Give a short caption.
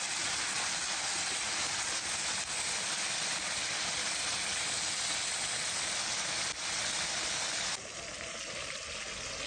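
Local rooster meat frying in a pan, sizzling steadily.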